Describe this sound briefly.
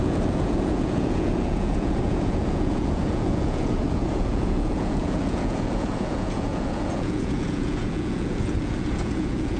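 Van engine and tyre noise heard from inside the cab while driving on snow-covered roads: a steady low drone that shifts abruptly a few times.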